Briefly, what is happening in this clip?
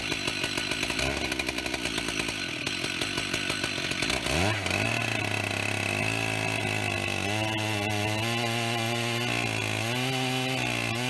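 Stihl MS 880 two-stroke chainsaw at full throttle, ripping lengthwise through an oak log in an Alaskan chainsaw mill with a 105 cm bar and 3/8 milling chain.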